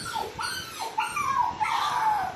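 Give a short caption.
Recorded puppy crying played on a TV.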